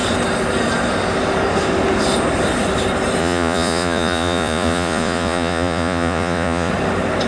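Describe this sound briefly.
Steady running noise heard inside a Mercedes-Benz O-500RSDD double-decker coach at highway speed: engine and tyre rumble with a steady whine running through it.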